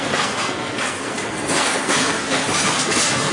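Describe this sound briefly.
Intermodal freight train's container and trailer cars rolling past, with a steady rumble of steel wheels on rail and an irregular clickety-clack over rail joints. A few short, high wheel squeals come through.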